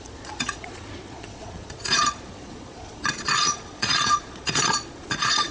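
Hand tool clinking and scraping against quartz rock in a series of short, ringing strokes. The first comes about one and a half seconds in, then several follow at roughly half-second to one-second intervals.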